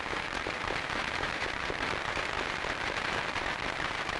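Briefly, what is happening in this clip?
Large banquet audience applauding.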